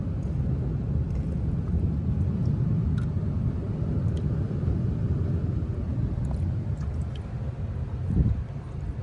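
Steady low rumble of wind buffeting the microphone, with faint scattered clicks and a single thump near the end.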